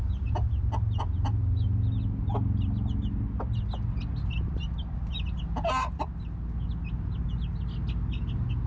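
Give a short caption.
A mother hen clucking low and softly while her chicks keep up a stream of short high peeps, with sharp little taps of pecking at the ground.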